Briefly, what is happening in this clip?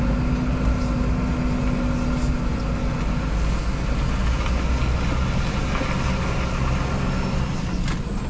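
Truck's diesel engine running under light load as the rig drives slowly, heard from inside the cab as a steady low rumble.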